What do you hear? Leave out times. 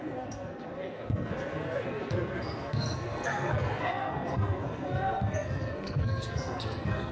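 A basketball dribbled and bounced on a hardwood gym floor, a run of short thuds, under steady crowd chatter in a large gymnasium.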